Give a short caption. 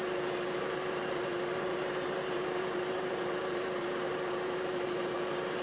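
An engine running at a steady speed, a constant unchanging drone.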